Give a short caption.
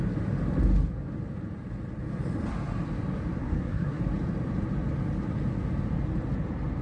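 Steady road and engine noise heard from inside a car's cabin while it drives at motorway speed.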